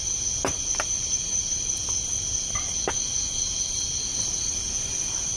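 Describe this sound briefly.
Night insect chorus: a steady, high-pitched pulsing trill of many insects that keeps up all night.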